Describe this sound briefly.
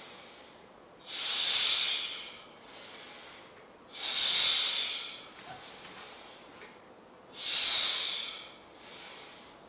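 A lifter breathing forcefully through barbell bench press reps.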